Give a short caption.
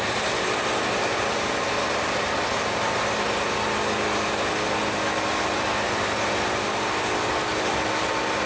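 Sawmill machinery running steadily, a loud mechanical drone with a steady hum.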